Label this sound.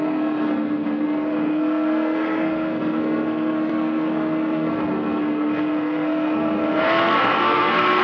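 truck engine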